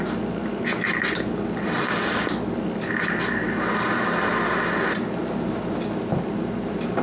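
A person drawing on a Helios rebuildable dripping atomizer and blowing out the vapor: a few faint clicks, a short hiss, then a longer steady breathy hiss of about two seconds as the cloud is exhaled.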